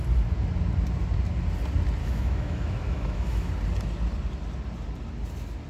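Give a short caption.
Car driving slowly: a steady low rumble of engine and tyres.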